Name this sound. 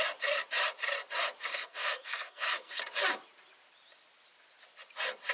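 hand saw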